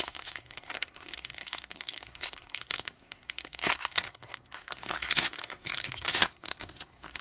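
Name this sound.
card pack wrapper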